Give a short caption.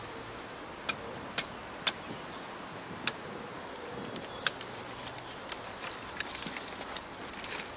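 Billhook chopping into the base of a hedge stem.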